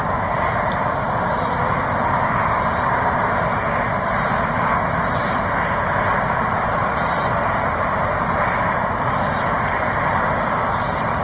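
Young tawny owl giving short, high, wheezy begging calls, about ten in a row, roughly one a second, over a steady background hiss.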